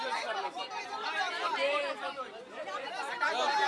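Several people talking over one another at once: overlapping chatter of mixed voices, with no other sound standing out.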